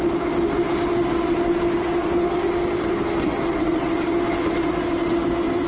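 A loud, steady engine drone holding one pitch throughout, with a few faint ticks over it.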